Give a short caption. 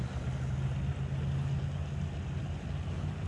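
Steady low engine drone with no clear change.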